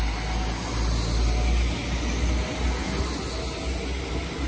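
Coupled class 172 diesel multiple units pulling away from a station, their underfloor diesel engines working under power with a steady deep sound.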